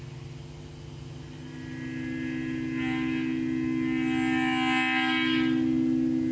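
Electric guitar strings sustained by an EBow: a steady drone of two low notes that swells in about one and a half seconds in, its higher overtones brightening and then fading back around the middle, over a constant amplifier hum.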